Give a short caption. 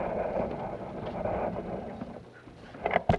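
Rustling and shuffling of a crowd pressed close together, clothing brushing.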